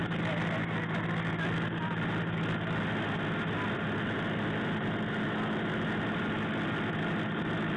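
A Cessna 172R's Lycoming IO-360 four-cylinder engine and propeller drone steadily, heard from inside the cockpit in flight. The tone shifts up a little about three seconds in.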